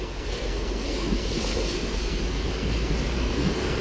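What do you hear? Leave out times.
Ford Ranger T6 wading through a shallow river: water rushing and splashing against the front of the truck over the low rumble of its engine.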